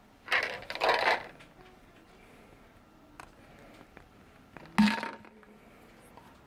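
Two short scraping rustles of hands on the hard plastic lid of a BlenderBottle shaker, then a few seconds later a single sharp snap, the loudest sound, as the plastic flip cap is worked.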